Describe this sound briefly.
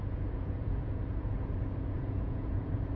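Steady low outdoor rumble with a few faint steady hums in it.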